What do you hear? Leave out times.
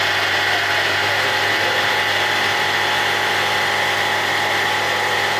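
Car engine running at raised revs.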